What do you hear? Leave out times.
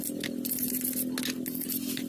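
An old brush scrubbing the petrol-wet aluminium main body of a Bajaj four-stroke three-wheeler carburetor: a run of irregular bristle scratches and small clicks against the metal.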